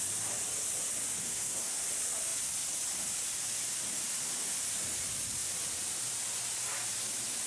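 Self-serve car wash pressure-washer wand spraying high-pressure water onto the body of a fire engine: a steady hiss of spray, with a low hum underneath.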